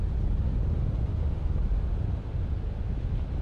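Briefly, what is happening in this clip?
Wind buffeting the microphone, a heavy low rumble over the wash of small waves breaking and running up the sand.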